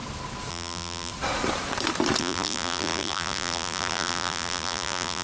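Raindrops hitting a tarp overhead: many irregular sharp taps that begin suddenly about a second in, after a faint steady tone.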